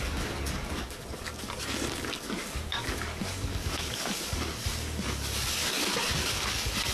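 A metal spoon scooping cereal and milk in a stainless steel bowl, with sharp clinks against the bowl, the loudest just before three seconds in, and the crunching and chewing of Cap'n Crunch cereal.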